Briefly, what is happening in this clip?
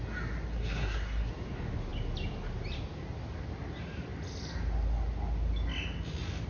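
Birds calling in a tree: many short, high chirps and whistles scattered throughout.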